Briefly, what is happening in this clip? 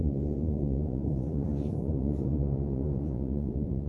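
Wind buffeting the microphone: a steady low rumble with almost no high hiss.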